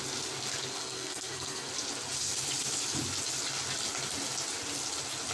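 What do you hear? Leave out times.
Marinated paarai (trevally) fish pieces, coated in rice flour and gram-flour masala, sizzling and crackling as they fry in hot oil in a kadai.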